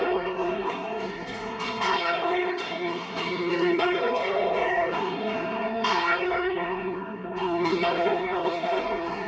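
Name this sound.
church bells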